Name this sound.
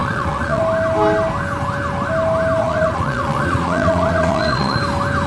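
level crossing alarm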